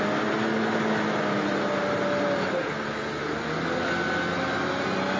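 A machine running steadily, a low hum with a tone that wavers slowly in pitch over a wash of noise.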